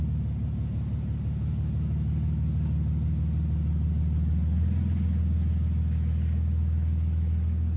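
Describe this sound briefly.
A 2022+ Toyota Tundra's twin-turbo V6 idling steadily through a newly installed aFe Vulcan stainless cat-back exhaust on its first start-up, a low, even tone.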